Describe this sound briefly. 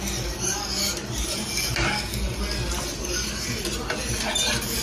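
A spoon stirring rice in coconut-milk water in a large metal stockpot.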